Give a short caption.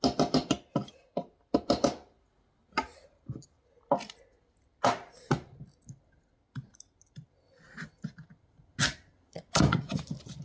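Knife and spoon working a raw squash on a cutting board: soft scraping as the seeds are scooped out, and sharp, uneven knocks as the knife cuts through the squash onto the board.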